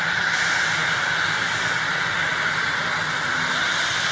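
Cessna Citation Bravo's twin Pratt & Whitney Canada PW530A turbofans running at taxi power: a steady hiss and whine that holds an even level throughout.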